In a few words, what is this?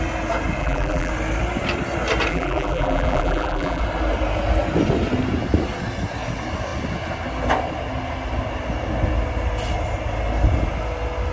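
excavator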